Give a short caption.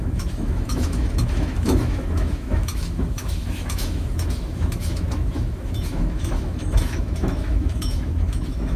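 Steam locomotive running, heard from its cab.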